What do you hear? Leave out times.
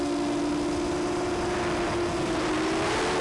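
FPV racing quadcopter's brushless motors (Emax 2208 2000KV spinning 6045 props) whining, the pitch rising and falling with throttle.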